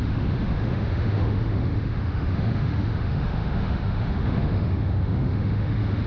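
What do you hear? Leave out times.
Passenger launch under way: its engine running at a steady cruise as a loud, unchanging low drone, mixed with wind noise on the microphone.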